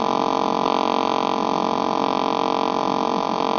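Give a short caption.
Pulsed DC TIG welding arc from an HTP Independence 210 AC/DC inverter welder.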